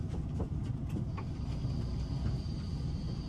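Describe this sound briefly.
Steady low rumble of a Series 381 limited express train running, heard from inside the car as it rolls into a station, with a few sharp clicks from the track.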